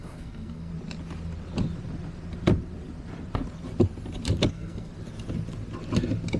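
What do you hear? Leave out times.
Hard plastic window switch trim being handled and lined up on a Ford Fiesta door card: scattered light clicks and knocks of plastic on plastic.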